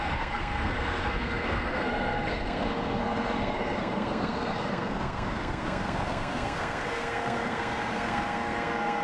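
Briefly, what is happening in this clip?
Airbus AS365 Dauphin helicopter flying in low and passing overhead.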